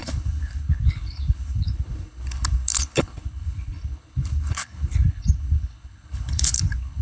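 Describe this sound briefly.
Rustling and crackling of bunches of green bananas being handled and moved about on grass, in scattered short strokes, over a low rumble of wind on the microphone.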